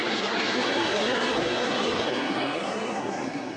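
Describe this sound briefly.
Twin-engine jet airliner climbing overhead.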